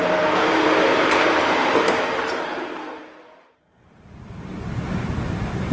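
Steady background hum and hiss with a few faint held tones. It fades out to silence about three and a half seconds in, and a different steady hiss fades in near the end.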